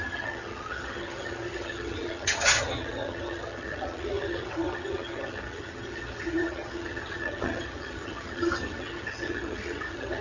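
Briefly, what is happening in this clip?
A few sharp clinks and knocks of kitchen utensils and dishware on a counter.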